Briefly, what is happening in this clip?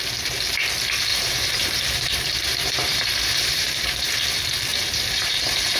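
Sole fillets frying in oil in a frying pan.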